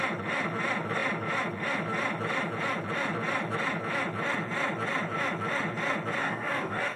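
Farmall 400's gasoline four-cylinder engine being cranked by its starter, turning over in an even, rhythmic chug without catching, then the starter stops near the end. It is not turning fast enough to start: a sign of a weak battery.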